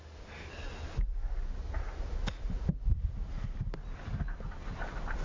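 Brief laughter in short choppy bursts at the start, then wind buffeting the microphone: a low rumble with a few sharp knocks from about a second in.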